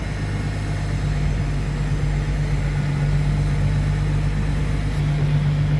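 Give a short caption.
Heavy engine running steadily.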